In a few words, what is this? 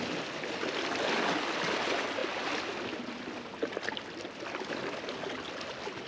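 waves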